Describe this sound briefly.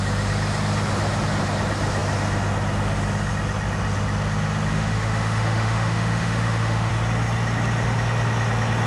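Diesel engine of an American-style long-nose semi truck running at low speed as it pulls slowly through a car park.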